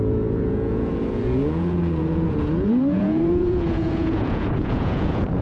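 Yamaha Apex snowmobile's four-stroke four-cylinder engine running under way. Its steady note drops and climbs again twice in the middle. Near the end it fades into a steady rush of wind and track noise.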